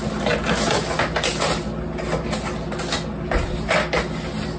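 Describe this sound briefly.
Plastic cling film pulled from its box and handled over a metal mixing bowl.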